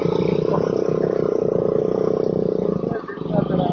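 Motorcycle engine running steadily under way, a continuous drone from the bike being ridden, easing off slightly after about three seconds.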